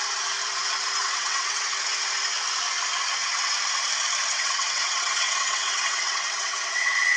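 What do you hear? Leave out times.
OO gauge model trains running on the layout: a steady rattle of wheels and motors over the track.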